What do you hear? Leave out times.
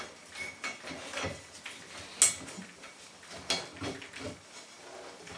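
Metal drill fittings being handled and screwed together: the adapter bit threaded onto the core drill's extension bar and fitted to the drill, with light rubbing and scattered small clicks, and a few sharper clicks.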